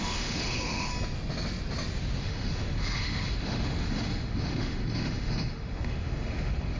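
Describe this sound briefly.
Double-stack intermodal freight train of container well cars rolling past close by: a steady heavy rumble of steel wheels on the rails, broken several times by short spells of high-pitched wheel squeal.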